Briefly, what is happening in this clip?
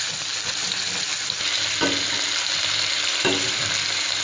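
Dry mackerel pieces sizzling steadily in hot oil in a stainless steel pan, with a metal spatula now and then knocking and scraping against the pan as the fish is turned.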